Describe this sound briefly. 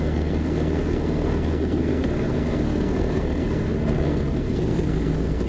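1946 Piper J-3 Cub's engine and propeller running steadily, heard close up from the cockpit, with small shifts in pitch.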